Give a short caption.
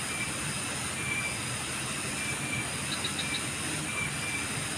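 Insects chirping in a steady, repeating rhythm over a constant hiss.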